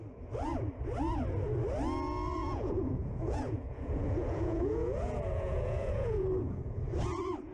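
A 6-inch FPV quadcopter's brushless motors and propellers whine, the pitch jumping up and dropping back again and again with hard throttle punches and chops. It holds steady for a moment around the middle, and wind rushes on the onboard camera's microphone.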